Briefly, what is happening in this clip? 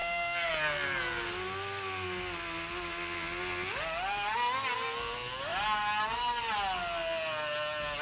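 Pneumatic cut-off wheel starting abruptly and cutting through the chrome grille: a high whine that drops in pitch as the wheel bites.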